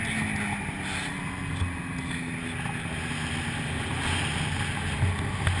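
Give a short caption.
Snowmobile engine under way in deep snow, revving up and down with the throttle.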